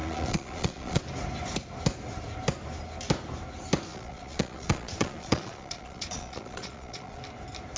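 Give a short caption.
Mechanical power hammer forging a red-hot iron hammer blank held in tongs: its ram strikes in irregular runs of quick blows with short gaps, over a steady machine hum.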